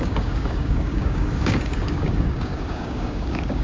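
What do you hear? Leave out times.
Steady wind rumble on the microphone and water around a small open fishing boat.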